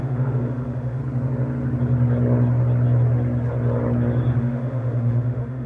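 Supermarine Spitfire's Rolls-Royce Merlin V12 engine running steadily as the fighter flies past overhead: a low, even hum with a slight flutter. It drops away suddenly near the end.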